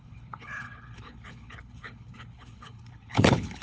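A dog making faint whines over a steady low hum, with scattered light ticks, then one short, loud burst of noise about three and a half seconds in.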